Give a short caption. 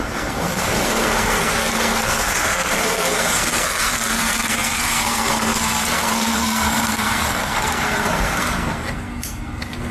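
Märklin Z-scale 4-6-0 steam locomotive running on its test track, its tiny electric motor and wheels whirring over the rails. The sound swells and fades as the train circles the layout, with a low hum that comes and goes.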